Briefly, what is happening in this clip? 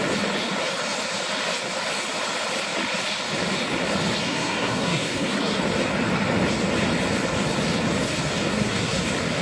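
A Eurocopter EC145 (MBB/Kawasaki BK 117 C-2) helicopter running on the ground: its twin turbine engines give a steady whine as the rotor turns.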